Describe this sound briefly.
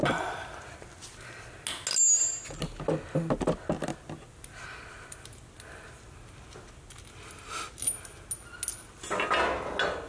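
Bolts and washers being handled and fitted to a cargo rack's frame by hand: scattered metal clinks and knocks, with stretches of busier rattling.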